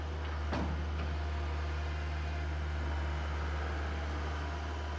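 New Holland LS190 skid steer on the move, its diesel engine running steadily with a strong low drone. A single sharp knock from the machine about half a second in.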